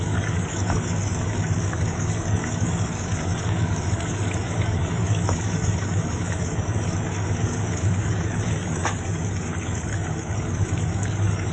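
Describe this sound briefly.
Breaded pork cutlet deep-frying in a wok of hot oil: a steady sizzle and crackle over a steady low hum.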